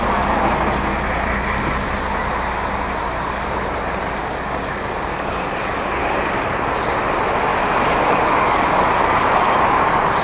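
Fire truck's engine running, its low hum fading about halfway through as the truck pulls away, under steady wind noise.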